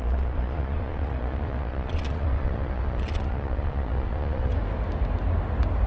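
Outdoor railway station ambience: a steady low rumble under a constant hiss, with two short crackles about one and a half and three seconds in.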